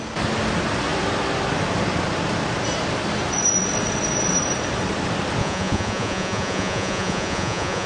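Steady outdoor ambient noise, an even hiss with no distinct events, that jumps up abruptly a little under half a second in and holds level.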